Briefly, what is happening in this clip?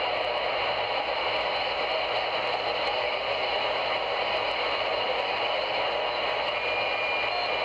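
Steady static hiss from a CRE 8900 CB radio's speaker on channel 22, heard in a gap between transmissions.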